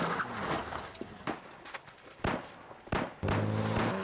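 A car engine running, giving way to a run of sharp bangs spread unevenly over about three seconds, with the engine back on a steady note near the end.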